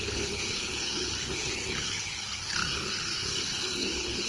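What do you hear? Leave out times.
Electric car polisher running with its pad on the paint, buffing an all-in-one polish under light pressure, little more than the machine's own weight.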